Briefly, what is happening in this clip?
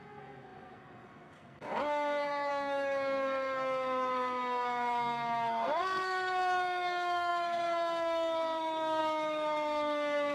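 Fire engine siren wailing.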